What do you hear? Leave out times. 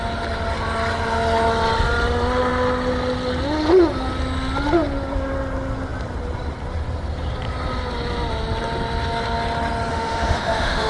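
Electric motor of a YPC Bro RC Surfer model running on the water, a steady whine that drifts up and down in pitch with the throttle.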